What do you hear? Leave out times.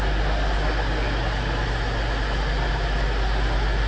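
Diesel passenger trains idling at the platform, a steady low engine drone with no change in pitch.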